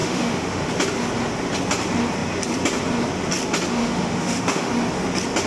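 Pro-Falcons stainless-steel chicken cutting machine running steadily with a low hum, with sharp clacks about once a second as it works.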